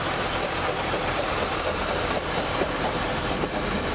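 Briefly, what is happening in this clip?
An 1863 George England narrow-gauge steam locomotive pulling away.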